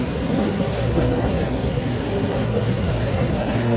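Passenger river ferry's engine running as the boat approaches: a steady low rumble under even background noise.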